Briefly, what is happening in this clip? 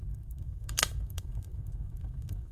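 Wood fire crackling.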